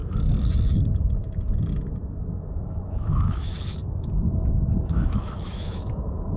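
Spinning reel being cranked in several short bursts, its gears clicking and rattling as line is wound in against a heavy, unmoving load: a catfish tangled in the line. A low rumble runs under it.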